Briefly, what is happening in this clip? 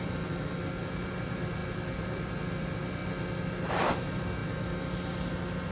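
Steady hum of a powered-up DMG Mori Seiki NL 2500/700 CNC turning center, with several steady tones over a hiss.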